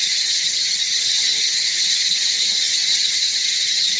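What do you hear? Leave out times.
Steady, unbroken chorus of insects: a high, shrill buzz that holds level without pauses.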